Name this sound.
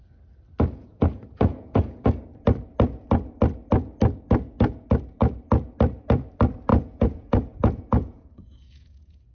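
wood strikes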